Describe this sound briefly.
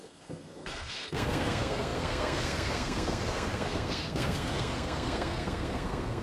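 Thunder-like rumbling with a few sharp cracks.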